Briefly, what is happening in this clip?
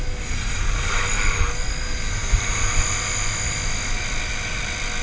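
Gaui X3 electric RC helicopter in flight: a steady high motor-and-rotor whine whose pitch wavers and bends as it manoeuvres, over a low rumble.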